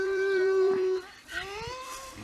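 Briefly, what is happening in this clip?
Donkey braying.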